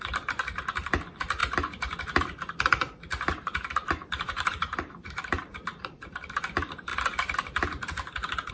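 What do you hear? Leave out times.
Fast, continuous typing on a KBD75v2 mechanical keyboard with stock Gateron Milky Black linear switches and HK Gaming PBT keycaps.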